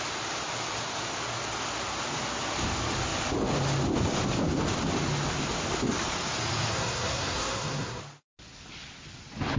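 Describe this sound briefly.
Heavy tropical-storm rain falling steadily on a flooded street and roofs.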